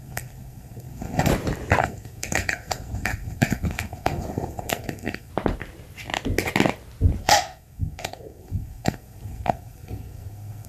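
Homemade slime being squeezed and poked by hand, making irregular sticky clicks and crackling pops, with one sharper, louder pop about seven and a half seconds in.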